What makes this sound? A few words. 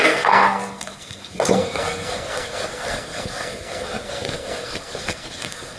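whiteboard eraser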